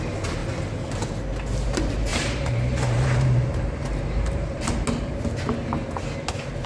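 Steady low hum of the bakery around the bread oven, with a few light clicks and knocks past the middle as dough is pressed out on a long wooden peel.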